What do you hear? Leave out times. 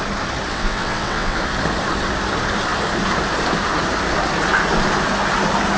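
Steady splashing of running water from a garden water feature, slowly growing louder.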